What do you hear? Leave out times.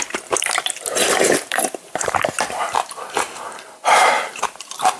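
Close-miked eating of spicy kimchi cup ramen: repeated slurps of noodles and broth with chewing between them, and a few louder slurps spread through.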